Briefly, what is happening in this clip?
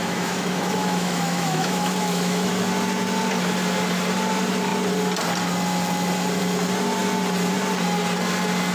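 Hitachi Zaxis 200-5G hydraulic excavator's diesel engine running steadily with a constant hum while it swings and digs. Sharp knocks and cracks break in now and then, about a dozen in all, as the bucket and boom work the ground and brush.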